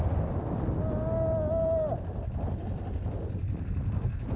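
Motorcycle riding along with the engine running and wind buffeting the microphone. About a second in, a high whine sounds for about a second, then cuts off sharply as the overall level drops.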